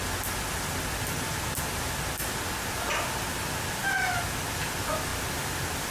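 A Siamese cat giving a few short, faint calls around the middle, among scattered faint clicks.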